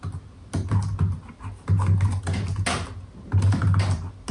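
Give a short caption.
Typing on the Raspberry Pi 400's built-in compact keyboard.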